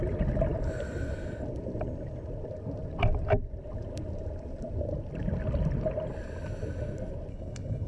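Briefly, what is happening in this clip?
Muffled underwater sound inside a camera's waterproof housing on a scuba dive: a steady low rumble of moving water and exhaled bubbles.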